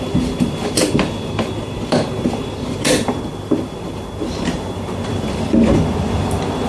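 Scattered clicks and taps of a plastic bottle and a glass beer bottle being handled over a sink, with one louder knock near the end as a bottle is set down on the counter.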